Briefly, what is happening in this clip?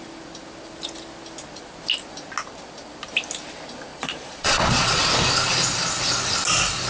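Milk poured from a bottle into a metal ladle over a stainless steel pot, with a few small clinks and drips.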